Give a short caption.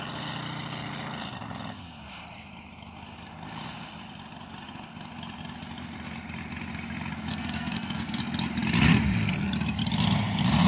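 Moki 250 cc radial engine of a large-scale model biplane running in flight.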